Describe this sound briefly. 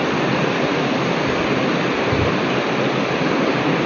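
A steady, even hiss of background noise with no speech, broken only by a few short, faint low knocks.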